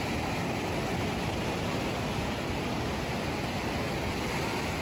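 Steady rush of ocean surf washing in and out at the shoreline, an even hiss with no distinct breaks.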